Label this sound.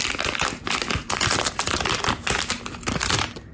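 foil wrapper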